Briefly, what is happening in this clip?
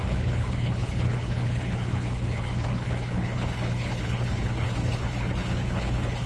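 Steady low electrical hum with an even hiss, from running aquarium equipment.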